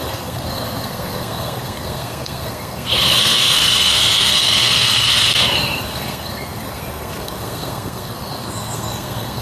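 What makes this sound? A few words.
e-cigarette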